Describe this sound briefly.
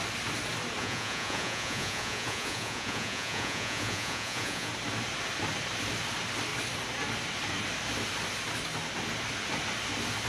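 Automatic double-port infusion cap assembly machine running: a steady, loud, even hiss from its pneumatic stations and vibratory bowl feeders.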